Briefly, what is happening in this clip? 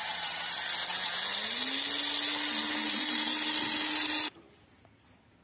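Small electric toy motor running a homemade model tractor's plastic gear train with a steady whine, in a gearbox the uploader says has gone bad.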